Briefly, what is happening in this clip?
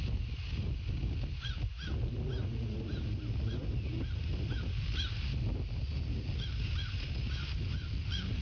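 A bird calling out of sight.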